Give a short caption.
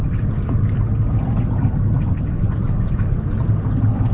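Boat's motor idling with a steady low hum, with water lapping against the hull.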